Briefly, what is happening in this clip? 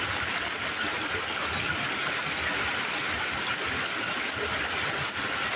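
Small mountain creek tumbling over rocks and little waterfalls: a steady rush and splash of water.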